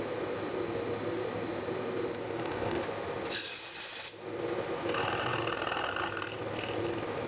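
Milling machine spindle running with a 2 mm drill bit cutting through a Weber carburetor's accelerator pump lever and throttle shaft. A steady motor hum runs under it, with a loud rasping scrape about three and a half seconds in and a longer scraping stretch with a thin whine from about five to seven seconds in.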